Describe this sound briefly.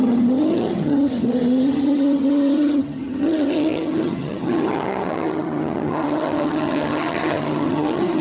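Porsche 911 GT3 rally car's flat-six engine at full stage pace, revving high and dropping again and again as it brakes, shifts down and accelerates through tight bends. The pitch swoops down and back up several times.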